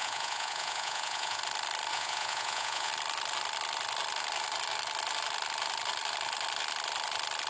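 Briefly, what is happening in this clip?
Miniature diesel water pump model running with a steady, high-pitched whir from its small motor.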